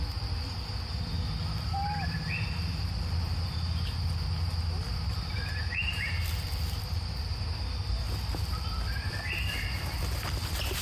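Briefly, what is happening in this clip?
Steady high drone of night insects such as crickets, over a low rumble.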